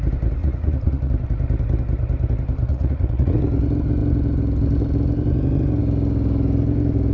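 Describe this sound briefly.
Engine of a 2013 Ducati Monster 1100 EVO, an air-cooled L-twin breathing through a Termignoni exhaust, running continuously.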